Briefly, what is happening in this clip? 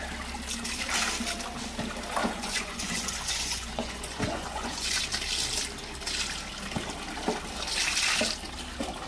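Water splashing as it is scooped with a plastic mug from a bucket and poured over a wet pug, whose fur is rubbed by hand.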